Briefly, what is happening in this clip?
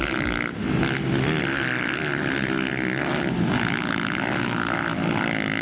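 230cc motocross bikes racing, their engines revving up and down through corners and jumps.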